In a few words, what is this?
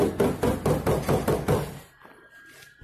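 hammer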